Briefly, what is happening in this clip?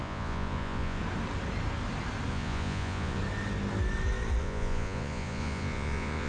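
Road traffic: a steady wash of passing cars.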